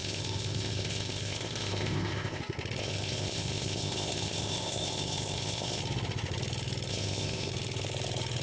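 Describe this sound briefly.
Mini bike's small engine running steadily while being ridden.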